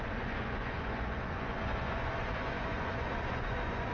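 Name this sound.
combine harvester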